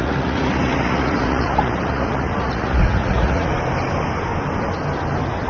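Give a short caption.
Street traffic: a steady rush of road noise with vehicle engines running past.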